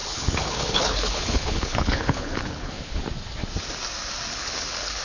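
Steak sizzling and crackling as it sears in a hot stainless steel pan with no oil, the pan hot enough to pass the water-ball test. Many small pops over a steady hiss, the pops thinning out toward the end.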